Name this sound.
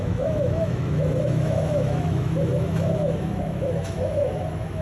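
spotted dove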